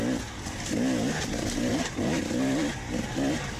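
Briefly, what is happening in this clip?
Dirt bike engine running through a ride on a narrow dirt trail.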